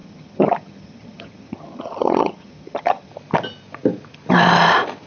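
A person gulping buttermilk from a glass, with a sharp swallowing click about half a second in and smaller mouth and throat sounds. A louder breathy exhale follows near the end.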